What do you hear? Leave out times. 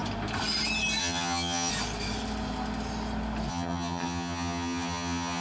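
Sumitomo SH130 excavator's diesel engine running steadily as the machine works its arm and tracks toward brush, with scattered clicks and knocks through roughly the first two-thirds.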